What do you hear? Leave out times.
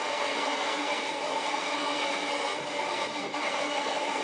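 A Class 66 diesel-hauled coal train, its hopper wagons running past close by with a steady rumble of wheels on rail and a ringing hum.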